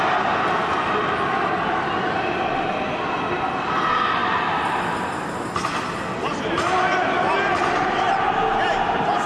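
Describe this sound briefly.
Ringside sound of an amateur boxing bout: voices calling out in the hall, with occasional thuds of gloved punches and footwork on the canvas.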